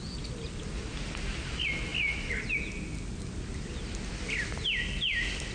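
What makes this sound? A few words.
bird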